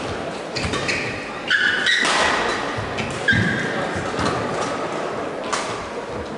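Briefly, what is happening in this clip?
A long badminton rally.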